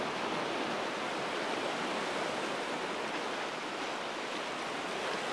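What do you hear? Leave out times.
Sea surf washing and foaming over shoreline rocks.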